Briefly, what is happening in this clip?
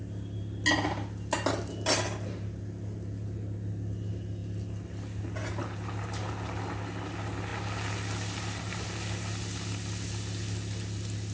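A few sharp clinks of a metal utensil against the kadhai.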